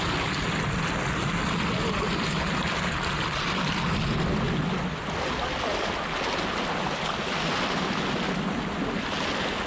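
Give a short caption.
Small waves washing and splashing over a sandstone rock ledge at the water's edge.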